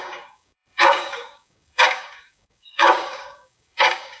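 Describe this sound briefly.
Countdown timer ticking.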